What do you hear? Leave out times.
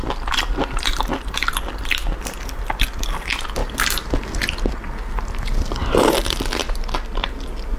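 Close-miked eating of marinated raw shrimp: biting, chewing and crunching through the shells in dense, rapid clicks and crackles, with a few longer sucking sounds now and then.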